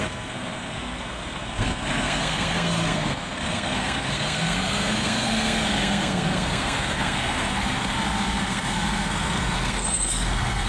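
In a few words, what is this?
fire engine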